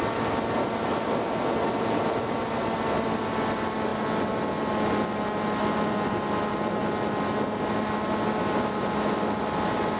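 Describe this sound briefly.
Motor and propeller of an FPV model flying wing, heard from the camera on board: a steady whine over a rush of airflow.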